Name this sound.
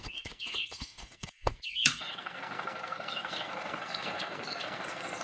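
birds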